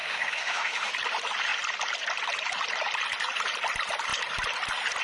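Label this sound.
water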